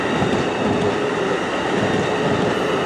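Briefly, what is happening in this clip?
Amtrak passenger train cars rolling past on the rails, a loud steady noise of wheels on track.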